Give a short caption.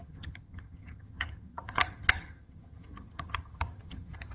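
Small plastic clicks and taps as AA batteries are fitted into the battery compartment of a Würth MM 600 multimeter.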